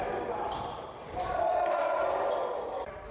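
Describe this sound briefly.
Live game sound in an echoing gym: a basketball bouncing on the court among players' shouts and calls.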